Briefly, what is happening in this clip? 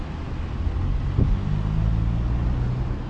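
Road traffic at a city intersection: car and truck engines running and passing, a steady low rumble with tyre noise.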